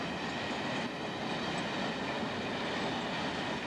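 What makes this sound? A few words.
freight train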